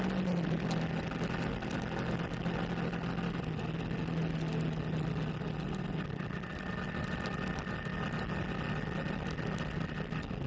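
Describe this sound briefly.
Sport motorcycle engine running steadily under way, heard from the bike itself over a steady rush of wind and wet-road noise.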